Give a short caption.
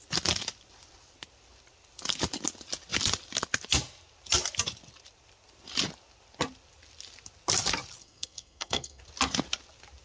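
Machete blade working through wood.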